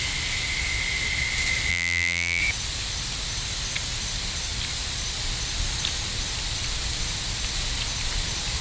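A steady, high-pitched night insect trill over faint trail-camera hiss. The trill stops about two and a half seconds in, leaving only hiss with a few faint ticks, then returns abruptly and louder near the end.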